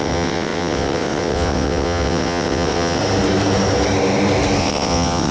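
The four Rolls-Royce AE2100D3 turboprop engines of a C-130J Super Hercules run on the ground: a steady propeller drone with a high turbine whine. It swells in quickly at the start and then holds steady.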